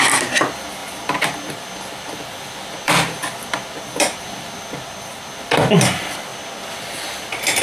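Scattered sharp clicks and taps of a screwdriver and a small control knob being handled, with the loudest tap a little past two and a half seconds in and a short rattle of clicks near the end.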